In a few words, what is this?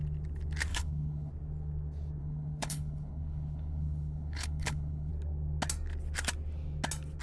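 airsoft pistol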